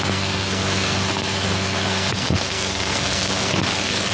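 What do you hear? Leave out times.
Steady hiss and low hum of an old film soundtrack, with irregular clicks and pops scattered through it; no sound from the scene itself.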